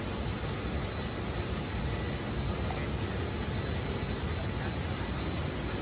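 Steady loud drone of running machinery with a heavy low rumble, unbroken and without rhythm changes, the kind of background that fills a ship's engine-room workshop.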